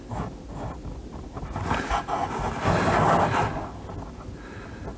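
Graphite pencil (a 2 mm HB lead in a Caran d'Ache Fixpencil lead holder) sketching on sketchbook paper: a run of faint, scratchy strokes, loudest in the middle.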